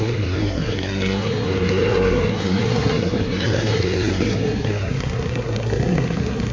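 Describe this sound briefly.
Yamaha WR450F snowbike's single-cylinder four-stroke engine running under load through powder, its pitch rising and falling with the throttle.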